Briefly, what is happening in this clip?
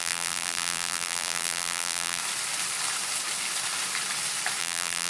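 Small waterfall: thin strands of water and drips falling from a rock overhang and spattering onto wet rock below, a steady high hiss with fine pattering.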